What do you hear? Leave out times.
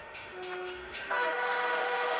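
Freight cars rolling past with a steady rumble and clatter on the rails.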